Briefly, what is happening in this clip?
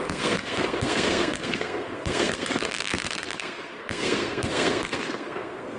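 Hofer Poseidon consumer firework battery (cake) firing, with shell after shell launching and bursting in rapid, uneven succession over a continuous hiss of burning stars.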